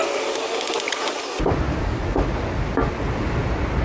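Kitchen knife slicing oyster mushrooms on a wooden cutting board: quick light clicks of the blade at first, then three heavier knocks of the knife on the board over a low rumble.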